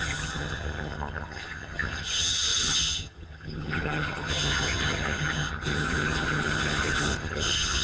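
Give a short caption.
Scuba diver breathing through a regulator underwater.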